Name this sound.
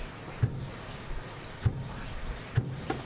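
knock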